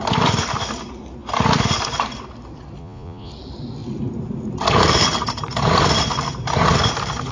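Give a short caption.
Gas string trimmer engine running steadily.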